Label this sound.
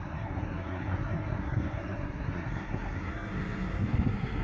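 lorry engine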